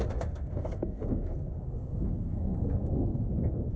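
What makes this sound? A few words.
aircraft engine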